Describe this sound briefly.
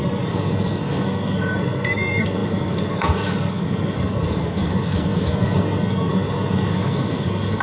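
Carving knife sawing slices off a roast beef joint on a wooden chopping board, with three sharp knocks as the blade or fork meets the board.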